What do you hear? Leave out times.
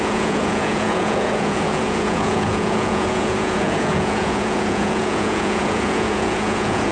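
Cabin running noise of a JR 201 series electric commuter train at a steady speed: a loud, even rumble of wheels on rail with a steady hum running through it.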